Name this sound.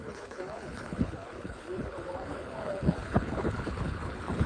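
wind noise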